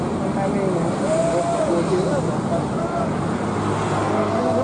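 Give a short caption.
A bus's diesel engine running steadily, under the indistinct talk of people standing nearby.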